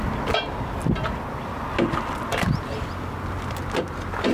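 Steel tire iron knocking and prying against a semi-truck tire and its wheel as the tire is worked by hand. There are about seven sharp, irregular knocks, a few with a brief metallic ring, over a steady low hum.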